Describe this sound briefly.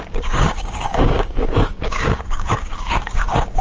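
A person biting and chewing layered ice bars: continuous crunching and crackling of ice between the teeth, with sharp bites coming close together all through.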